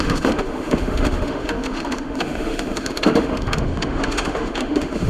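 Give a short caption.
Mountain bike ridden fast down dirt singletrack: tyres rolling over dirt and roots, with the bike's chain and frame rattling in a steady stream of sharp clicks and knocks.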